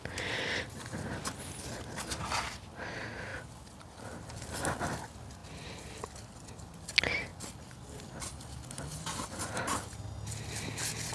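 Gloved hands pushing and pressing loose potting soil around a replanted plant in a plastic pot: soft, scattered rustling and scraping of soil and leaves, with one sharp click about seven seconds in.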